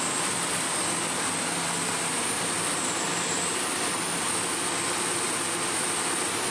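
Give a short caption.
Steady drone of a Dynamic WT9 ultralight's piston engine and propeller, heard inside the cockpit in flight, with a thin high whine running over it.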